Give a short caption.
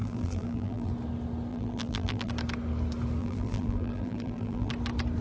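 Glass tubes of a Solyndra cylindrical solar panel clicking in three quick runs of sharp ticks as the tube array is pulled free of its frame's rubber end holders, over a steady low hum.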